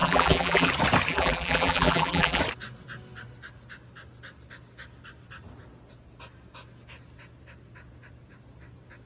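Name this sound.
dog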